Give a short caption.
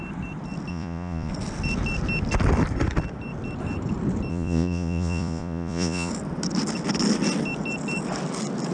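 Handheld metal-detecting pinpointer beeping in rapid runs of short, high pulses as its probe nears a buried target, over a gloved hand scraping through wet sand and pebbles.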